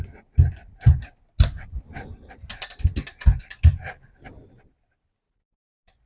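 Hand brayer rolling acrylic paint back and forth across a gel printing plate, a short swish and thud with each stroke about twice a second, mixing the colours on the plate. The rolling stops about four and a half seconds in.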